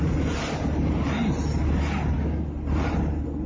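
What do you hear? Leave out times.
Car cabin noise while driving: a steady low engine and tyre rumble, with a few brief whooshes of oncoming vehicles passing.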